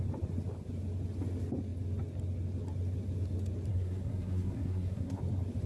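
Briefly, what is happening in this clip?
A fishing boat's engine running with a steady low hum, with a few light knocks and clicks as a hand-line frame is handled.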